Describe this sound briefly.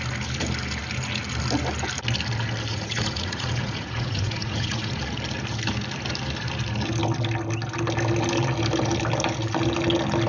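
Kitchen tap running a thin, steady stream of water into a stainless steel sink.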